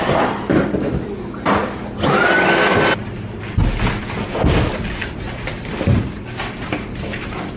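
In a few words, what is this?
vacuum cleaner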